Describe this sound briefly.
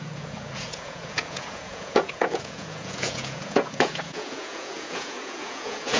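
Stones being picked up and dropped into a metal wheelbarrow tray.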